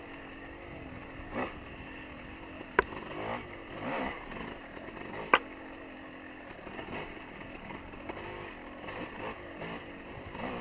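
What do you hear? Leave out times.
Dirt bike engine running along a trail, its pitch rising and falling with the throttle.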